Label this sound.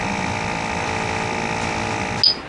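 filter caps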